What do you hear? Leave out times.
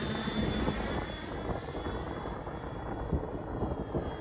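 Kingtech K-30TP model turboprop engine and two-blade propeller of a radio-controlled aerobatic plane flying past, its whine falling in pitch with each pass.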